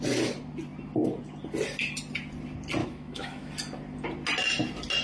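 Tableware at a meal: chopsticks knocking and clinking against porcelain bowls and plates, with a glass set down on the table. It comes as a series of separate short knocks and clinks, some ringing briefly, over a low steady hum.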